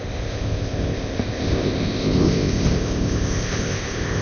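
Sea surf washing against rocks, with wind on the microphone: a steady rushing noise.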